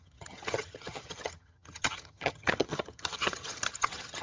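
Plastic bag crinkling as it is handled and pulled from a cardboard box insert, in quick irregular crackles with a short lull a little before the middle.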